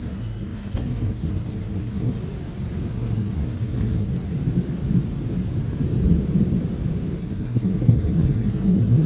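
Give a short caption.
Crickets chirping in a steady, fast-pulsing high trill.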